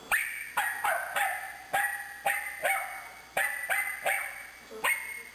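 Small dog barking over and over at a pair of hand drums, a quick run of sharp barks about two a second.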